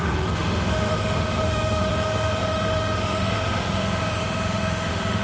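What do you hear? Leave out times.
Air-cooled flat-four engine of a VW38 Beetle prototype running steadily under way, heard from inside the car. Its pitch climbs slowly as the car gathers speed.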